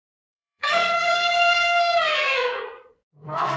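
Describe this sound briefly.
An elephant trumpeting.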